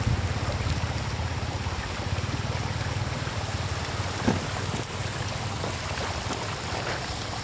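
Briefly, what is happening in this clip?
Shallow floodwater running and trickling over a dirt road, a steady rush of water.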